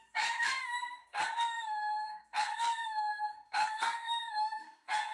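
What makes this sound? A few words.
dog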